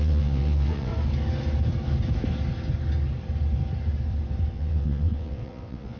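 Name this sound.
diesel locomotive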